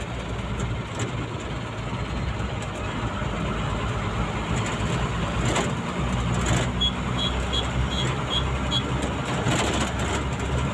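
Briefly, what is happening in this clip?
Vehicle engine and road noise heard from inside the cab while driving: a steady low engine drone with road noise and frequent small knocks and rattles.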